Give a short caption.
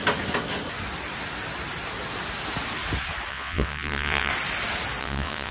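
Hailstorm: hailstones and rain pelting down in a dense, steady hiss.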